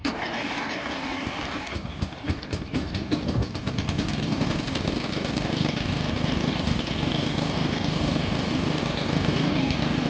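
Briggs & Stratton 12 HP I/C riding-mower engine being started by its electric starter, newly fitted with a replacement plastic starter gear. The starter whirs for about a second and a half, then the engine catches with a few uneven firing pulses and settles into steady running.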